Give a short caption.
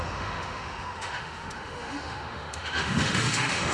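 Freight cars rolling slowly through a rail yard: a steady low rumble of wheels with scattered clicks over the rail joints, and thin squealing tones from the wheels that slowly rise and fall.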